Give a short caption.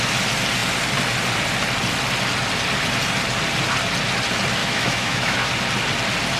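Chopped ginger, garlic, green onion and star anise sizzling in hot oil and caramelized rock sugar in a frying pan, stirred with a spatula.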